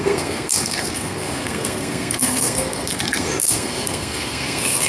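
Plastic toy train track pieces clicking and clacking as they are handled and fitted together: a few sharp, separate clicks, the loudest a little under a second in.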